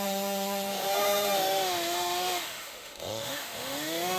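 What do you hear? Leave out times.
Stihl two-stroke chainsaw cutting into a log slab at high revs. Its engine pitch repeatedly sags and climbs back as the chain loads in the wood.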